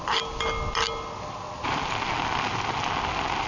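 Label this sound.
sizzling pan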